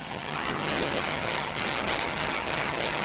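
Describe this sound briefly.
N700-series Shinkansen passing through at high speed.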